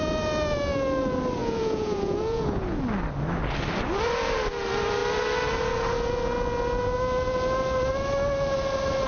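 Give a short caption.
A hexacopter's six Tiger MN1806 2300kv brushless motors spin 5x3 two-blade propellers in a steady whine.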